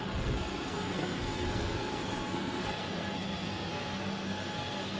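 Steady rush and whine of an aircraft turbine running, with thin steady tones: a high whistle that stops about three seconds in, and a low hum after that.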